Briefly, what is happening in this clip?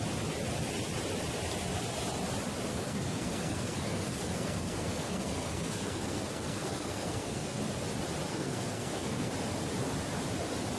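Forest stream rushing over rocks and small falls.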